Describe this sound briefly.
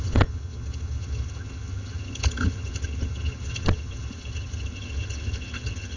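Underwater sound on a freediver's camera: scattered sharp clicks and knocks.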